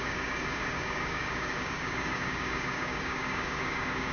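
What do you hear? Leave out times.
Electric linear actuator running steadily, a motor whine over a low hum, as it drives the safe's panel along its side rails.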